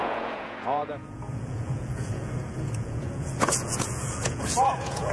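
Old tennis broadcast sound: a brief rush of crowd noise at the start, then a steady low hum with two sharp ball strikes about a second apart and short voice calls from the court.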